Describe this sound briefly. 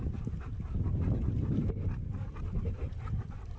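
Dog panting close by, over a steady low rumble.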